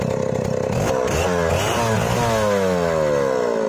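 Newly assembled Stihl two-stroke chainsaw engine on its test run, idling, then revved up about a second in and winding slowly back down to idle.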